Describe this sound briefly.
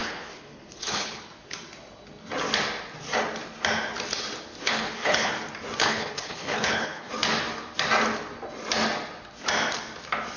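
Hands-on handling noise while a thermal-transfer ribbon is loaded into a TSC industrial label printer: irregular clicks and knocks of the cardboard cores going onto the plastic and metal spindles, with rustling of wrapping and the ribbon film.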